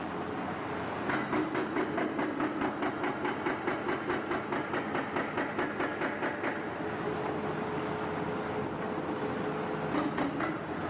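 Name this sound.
hydraulic hammer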